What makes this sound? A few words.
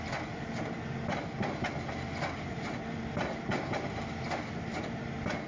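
pile driver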